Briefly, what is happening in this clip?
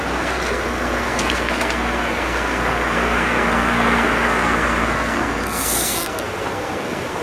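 Steady outdoor noise of wind and water, with a few brief sharp sounds scattered through it.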